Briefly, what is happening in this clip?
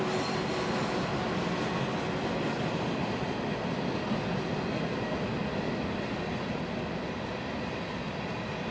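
GE AC4400 and EMD SD70M diesel locomotives hauling an empty coal unit train across a steel trestle viaduct.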